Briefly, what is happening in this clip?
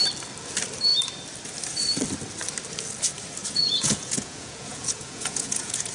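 Cassava roots being set down one by one into a woven basket.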